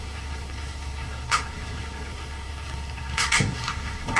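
Sharp clicks of a long-nosed utility lighter's igniter being triggered: one about one and a half seconds in and a quick few near the end, the last and loudest with a knock under it.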